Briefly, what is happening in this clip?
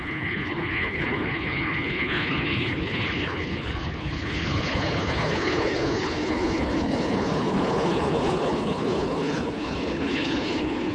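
Jet airliners on final approach. An Airbus A321's engines pass overhead and fade.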